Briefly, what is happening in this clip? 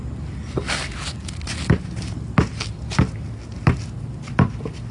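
Basketball dribbled on an asphalt driveway.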